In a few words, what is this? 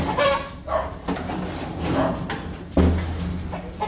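animal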